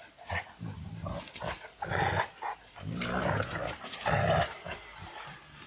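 Two dogs, one of them a Kangal, growling in short rough bouts as they wrestle, about five growls over a few seconds.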